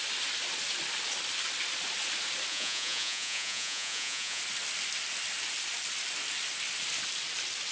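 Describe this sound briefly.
Steady, fairly heavy rain falling, with runoff pouring from a roof spout and splashing below.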